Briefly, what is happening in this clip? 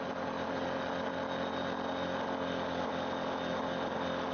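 Off-road side-by-side vehicle engine running on a dirt trail.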